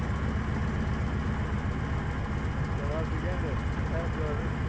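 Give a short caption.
Open-cockpit biplane's piston engine running at low power while the plane taxis, with wind on the microphone.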